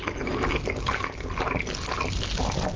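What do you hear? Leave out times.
Close-miked chewing of spicy Buldak carbonara ramen noodles: a run of small, wet mouth clicks and smacks.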